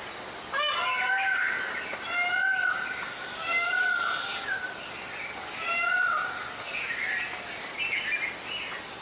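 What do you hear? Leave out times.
Outdoor birdsong ambience.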